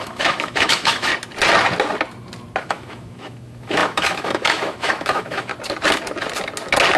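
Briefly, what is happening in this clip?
Scissors cutting through a stiff plastic blister pack: rapid snipping and crackling of the plastic in two long runs with a short pause between.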